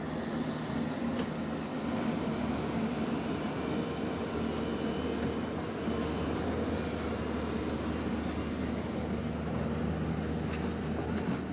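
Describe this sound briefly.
Diesel engines of a crawler excavator and farm tractors running steadily, with a few knocks as earth and stones drop from the excavator bucket into a tractor trolley.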